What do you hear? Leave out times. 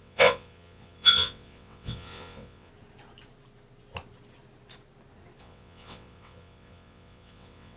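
Metal spoon clinking and scraping against a nonstick frying pan as fried rice is scooped up, in a dozen or so sharp, irregular clinks with softer scrapes between them.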